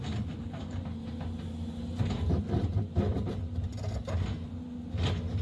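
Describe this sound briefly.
SANY SY205C excavator digging into weathered rock: the diesel engine drones steadily under load while the bucket scrapes and knocks against the rock in scattered clanks.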